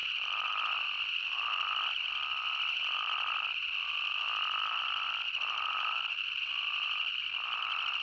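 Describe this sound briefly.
Chorus of spadefoot toads.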